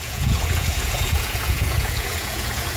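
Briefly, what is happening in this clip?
Steady outdoor noise of water trickling.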